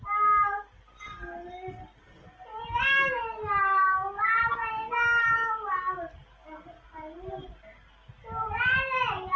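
High-pitched, wavering vocal calls, repeated several times with short gaps; the longest, in the middle, runs for over a second with a falling pitch.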